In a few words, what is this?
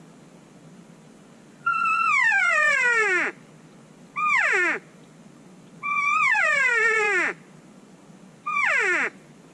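elk call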